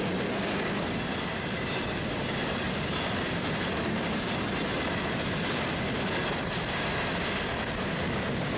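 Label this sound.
freight train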